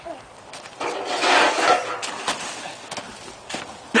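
Feet and a body scuffing and skidding through loose wood-chip mulch, a rough crunching scrape that swells about a second in and fades out after two seconds, with a few sharp crunches around it.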